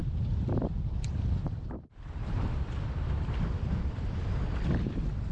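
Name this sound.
wind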